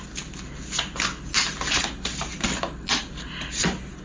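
A deck of tarot cards being shuffled by hand: a faint string of short, irregular card slides and snaps.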